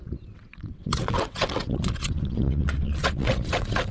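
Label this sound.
cooking pot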